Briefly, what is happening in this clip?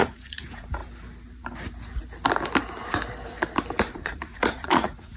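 A blue heeler–mini American Eskimo mix dog chewing and biting a spiky green rubber ring toy held out by hand: irregular crunching clicks and gnawing.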